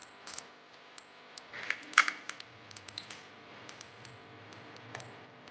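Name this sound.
blender jar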